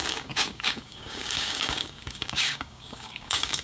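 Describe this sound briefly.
Close-up eating sounds: sucking and slurping at a piece of boiled shellfish and sauce-covered fingers.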